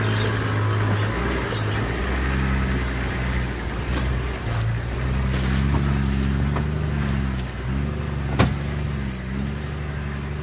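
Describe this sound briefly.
Toyota LandCruiser 70-series ute's engine running under load as it climbs a rutted dirt track, the revs rising and falling as the driver works over the ruts.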